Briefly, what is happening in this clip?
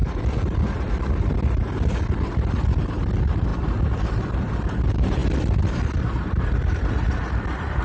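Road noise inside a moving car's cabin: a steady low rumble of tyres and engine, with some wind buffeting on the microphone.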